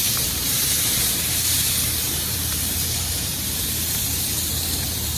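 Two ribeye steaks searing on hot grill grates, giving a steady sizzle.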